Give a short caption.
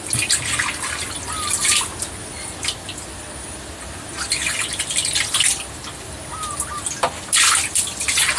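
Baby monkey eating banana.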